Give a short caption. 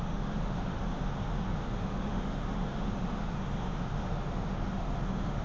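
Helicopter turbine engine and rotor heard from inside the cockpit: a loud, steady noise, heaviest in the low rumble, unchanging throughout.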